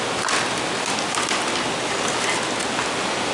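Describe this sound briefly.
Sharp clicks and taps of a netbook's display parts being handled: the LCD panel with its metal side brackets lifted in the display lid and a hand tool touching the hinge area.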